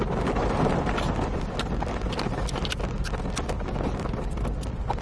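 Rain tapping steadily on a car's roof and windows, heard from inside the cabin, with some soft handling of food containers.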